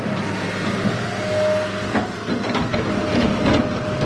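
Steady machine drone with a thin high whine that comes and goes, and a few knocks in the second half as the toy excavator's bucket topples a clay tower.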